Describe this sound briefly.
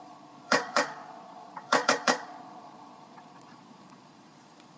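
Hand-pumped hydraulic log splitter being worked.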